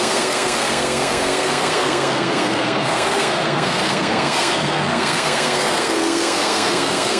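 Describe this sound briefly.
Monster truck engines (supercharged big-block V8s) running loud.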